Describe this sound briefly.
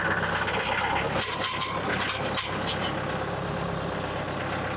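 Mahindra compact tractor's diesel engine running steadily, with a few scattered knocks and clunks.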